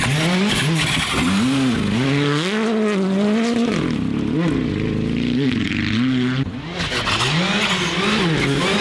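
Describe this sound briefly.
Rally cars passing at speed one after another on a special stage, their engines revving up and dropping back with gear changes and lifts.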